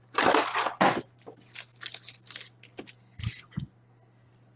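Foil-wrapped hockey card packs crinkling and rustling as a stack of them is handled, loudest in the first second. About three and a half seconds in come two soft knocks as the stack is set down on the table mat.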